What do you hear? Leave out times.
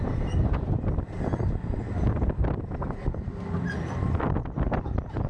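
A 1987 Huss Break Dance 1 fairground ride running at full speed, heard from aboard one of its spinning cars: a loud, steady low rumble with scattered clatter.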